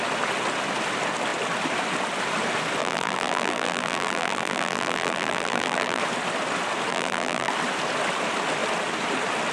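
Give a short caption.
Mountain stream in winter, water rushing steadily over and between rocks under shelves of ice.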